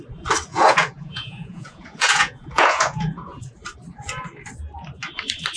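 Plastic parts of a laser printer clicking and knocking as its grey plastic cover panel is handled and fitted during reassembly: a few separate sharp clacks, the loudest two a little over two and just under two and a half seconds in, and a quick cluster of clicks near the end.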